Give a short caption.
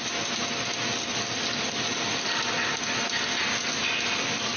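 Wire-fed robotic arc welding: the arc runs continuously with a steady hiss while the robot lays a weaving (swing-arc) weld. A faint steady whine sits underneath.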